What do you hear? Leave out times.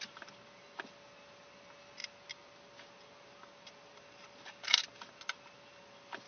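Irregular light clicks and clinks of small marble mosaic tile pieces knocking against each other as they are handled and sorted.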